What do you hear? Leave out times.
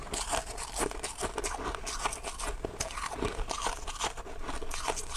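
A person crunching and chewing mouthfuls of white frost ice in a dense, rapid run of crisp crunches.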